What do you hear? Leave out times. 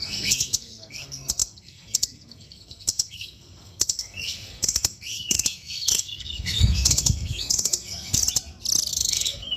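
Blue nuthatch calling: rapid runs of short, sharp chirps and ticks in dense bursts.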